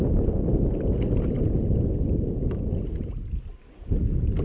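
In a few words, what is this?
wind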